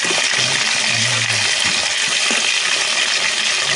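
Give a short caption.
Rohu fish pieces frying in hot oil in a steel kadai: a steady sizzle, with the scrape and tap of a steel spatula turning them.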